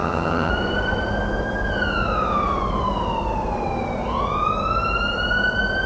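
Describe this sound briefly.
An emergency vehicle siren wailing in slow rising and falling sweeps.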